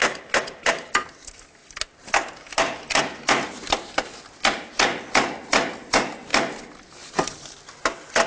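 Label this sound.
hammer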